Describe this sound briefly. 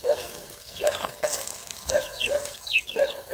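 A hen clucking in short, repeated calls while chicks peep with high, falling chirps.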